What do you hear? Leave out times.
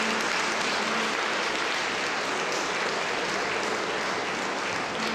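Concert-hall audience applauding. A few scattered claps come first.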